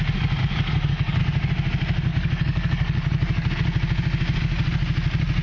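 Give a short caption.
Ducati 1199S Panigale's 1198 cc Superquadro V-twin idling steadily through a full Termignoni exhaust, with a deep, even exhaust note.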